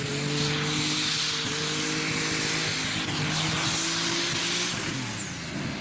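Open super stock pulling tractor, a Case IH, running flat out as it pulls the sled down the track, with a high whine over the engine. About five seconds in the engine lets off and the whine falls away as the pull ends.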